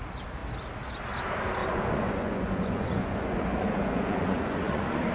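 Twin PT6A turboprop engines of a Beechcraft C90A King Air rolling out after landing on a wet runway. The engine and propeller noise swells about one and a half seconds in, then holds steady.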